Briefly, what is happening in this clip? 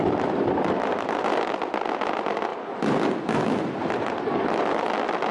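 Fireworks display going off in a continuous barrage: rapid, overlapping bangs and crackle as shells burst and fans of comets fire, with no pause.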